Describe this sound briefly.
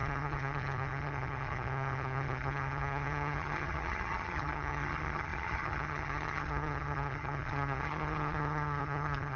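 TM K9C 125 cc two-stroke KZ gearbox kart engine running at racing revs on track, its note climbing and dipping again and again as the kart accelerates down straights and slows for corners, over a constant low rumble.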